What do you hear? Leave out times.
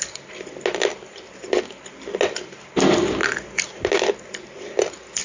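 Close-up crunching and chewing of slate pencil pieces.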